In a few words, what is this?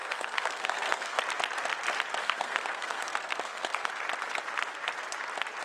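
applause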